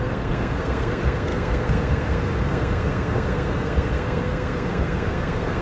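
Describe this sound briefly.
Steady running noise heard inside an Amtrak Amfleet I passenger coach as the train rolls into the station: a continuous rumble of wheels and running gear on the rails, with a faint steady hum.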